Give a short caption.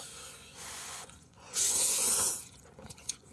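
Two men reacting to very spicy food with gasps and pained vocal sounds.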